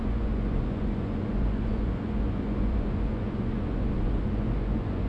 Stadt-Mitte, Düsseldorf, Deutschland - Düsseldorf, Discothek Nachtresidenz
Inside the empty two floor hall of the discothek Nachtresidenz ( a former old cinema) - The sounds of the refrigerators and ventilaltion reverbing in the big and high brick stone wall place. At the end an ambulance sirene that comes in from the main street outside.
This recording is part of the intermedia sound art exhibition project - sonic states
soundmap nrw -topographic field recordings, social ambiences and art places